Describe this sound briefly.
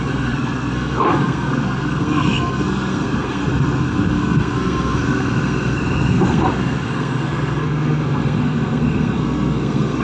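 Matador Shantui ME210 C-1 hydraulic excavator's diesel engine running steadily while it digs mud, with a few sharp knocks.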